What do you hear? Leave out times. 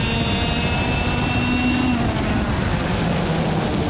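IAME KA100 single-speed kart engine, a 100cc two-stroke, at race pace.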